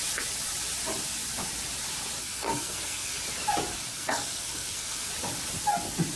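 Shredded beets and carrots sizzling in ghee with cumin seeds in a stainless steel sauté pan, stirred with a wooden spoon. A steady frying hiss runs throughout, broken by short scrapes and knocks of the spoon against the pan now and then.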